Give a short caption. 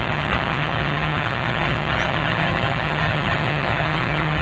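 Steady outdoor ambience: an even hiss with a low hum beneath it, unchanging throughout.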